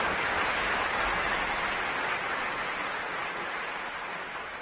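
A large audience applauding, a dense, even clatter of many hands clapping that slowly dies away.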